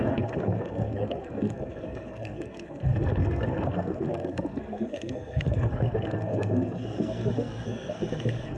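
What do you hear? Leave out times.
Scuba diver breathing through a regulator, heard underwater.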